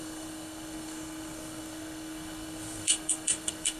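Room tone with a steady low electrical hum, then a quick run of about five light, sharp clicks within a second near the end.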